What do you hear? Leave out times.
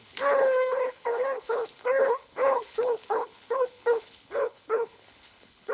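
Beagle hounds giving tongue as they run a scent line.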